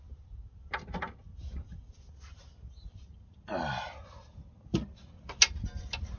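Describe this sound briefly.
Hand tools working on a car's front suspension bolts: a ratchet spanner clicks rapidly in bursts, with scattered metal clinks and knocks between. A steady low rumble runs underneath.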